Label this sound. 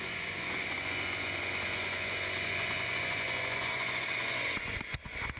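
motorcycle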